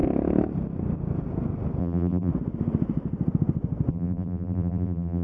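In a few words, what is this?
traffic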